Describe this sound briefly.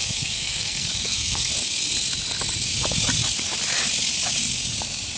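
Steady outdoor background hiss with a low rumble underneath, broken by a few faint clicks and knocks from handling the plastic bottle and bag.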